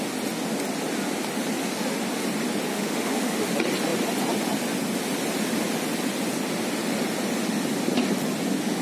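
Steady rushing noise throughout, with faint single pops from fireworks about three and a half seconds in and again near the end.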